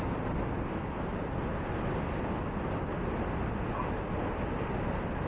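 Steady wind and road noise from a Honda PCX 160 scooter riding at speed on a highway, with no clear engine note standing out.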